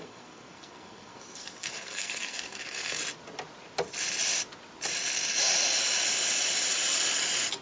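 Aerosol can of CRC contact cleaner hissing in several spurts, the longest lasting about two and a half seconds, as it is sprayed into the receiver's push-button speaker switches to clean them. A couple of small clicks come between the spurts.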